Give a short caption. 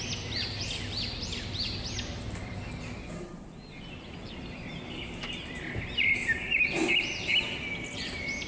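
Small birds chirping in repeated quick bursts of short, high notes.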